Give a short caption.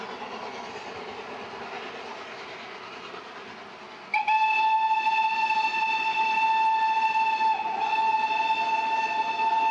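Eritrean Railway steam train climbing.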